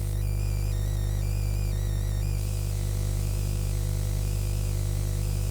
Sound effects > Objects / House appliances
Electromagnetic field recording of a Nespresso Coffee machine while making coffee. Electromagnetic Field Capture: Electrovision Telephone Pickup Coil AR71814 Audio Recorder: Zoom H1essential